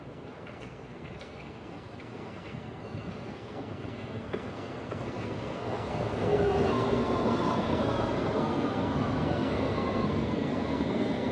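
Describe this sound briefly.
London Underground S Stock electric train arriving and braking to a stop, its motor whine falling in pitch over the rumble of the wheels.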